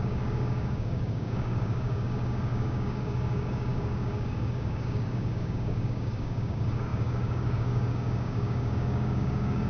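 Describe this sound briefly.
MAN NL 202 city bus's diesel engine running steadily through its Renk gearbox, with a faint whine above the deep engine note.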